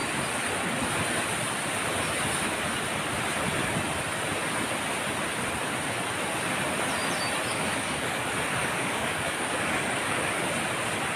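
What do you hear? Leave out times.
Floodwater of the swollen Cauvery River rushing past in a steady, unbroken noise.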